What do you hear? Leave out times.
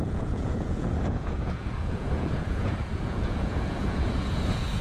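Wind rushing over the microphone of a camera riding along on a moving bicycle, a steady low rumble mixed with road traffic noise.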